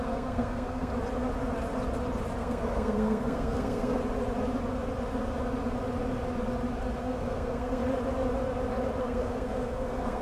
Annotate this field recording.
honey bee hive recorded in a just-collapsed oak tree